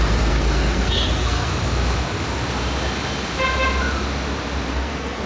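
City street traffic noise with a heavy low rumble, and brief high horn toots about a second in and again about three and a half seconds in.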